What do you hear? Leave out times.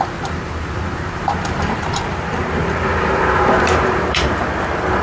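Peach-faced lovebird moving about its wire cage: scattered light clicks and taps.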